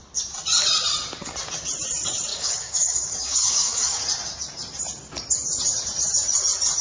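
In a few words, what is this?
cave animals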